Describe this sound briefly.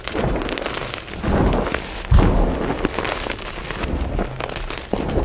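Hands squeezing and raking through a tray of crushed gym chalk powder.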